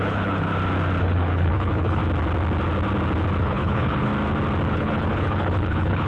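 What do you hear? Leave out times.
Dirt late model sportsman race car's engine heard loud from the cockpit, its pitch rising and falling as the throttle is worked in the first part.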